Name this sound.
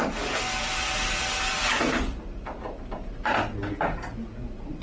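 electric screwdriver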